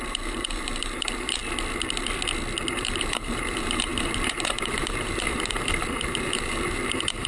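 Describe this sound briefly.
A handlebar-mounted action camera, tied on loosely with a shoelace, rattling and vibrating against the bars of a moving road bike. Rapid irregular clicking over steady rolling road and wind noise.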